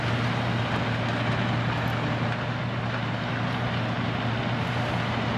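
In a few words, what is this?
harvester engine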